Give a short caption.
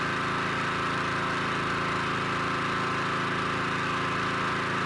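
The engine of a Platform Basket 18.90 tracked spider lift running steadily and loudly close by.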